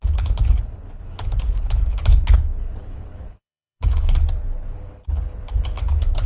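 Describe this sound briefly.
Typing on a computer keyboard: a fast, continuous run of key clicks, broken by a couple of short pauses.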